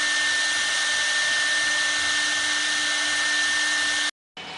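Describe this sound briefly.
CNC wood router's spindle running and cutting a wood cylinder turned on the rotary axis: a steady high whine over a loud hiss.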